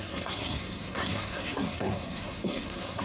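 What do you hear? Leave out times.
A spoon stirring chunks of bottle gourd through sizzling onion-tomato masala in a pot, with a few sharp scrapes and knocks of the spoon against the pot.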